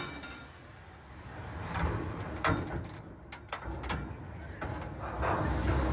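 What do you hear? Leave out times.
Freight train rolling directly overhead, heard from between the rails: a low rumble that swells as each set of wheels passes and eases between cars, with several sharp metallic clanks.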